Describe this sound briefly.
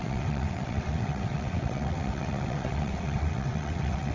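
Pilatus PC-6 Porter's engine and propeller running steadily as the aircraft taxis, heard from inside the cabin as a heavy low drone.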